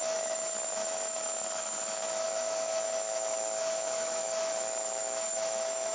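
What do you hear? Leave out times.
Vacuum cleaner running steadily with a loud high whine, its hose pulling air through a vacuum-forming box to draw the heated plastic sheet down over the mould.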